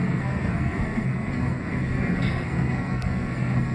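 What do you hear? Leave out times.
Cabin noise of a Boeing 767-300ER taxiing, heard from inside the cabin: its GE CF6-80C2B6 turbofans at low taxi power make a steady hum with a thin high whine over it.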